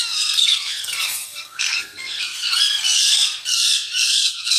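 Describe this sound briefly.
Many small birds chirping and squawking in a busy chorus of high calls, with rapid trilled runs.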